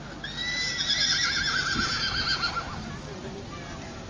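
A horse whinnying once, a call of about two and a half seconds starting about half a second in, its pitch quavering up and down as it fades.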